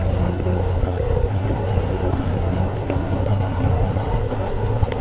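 Honda Scoopy belt-drive scooter's small single-cylinder engine running as it rides downhill, a steady drone with road noise. The rider holds some throttle to get engine braking from the CVT, which gives little of it.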